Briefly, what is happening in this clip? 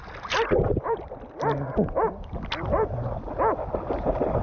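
Water splashing as a dog runs through knee-deep sea water.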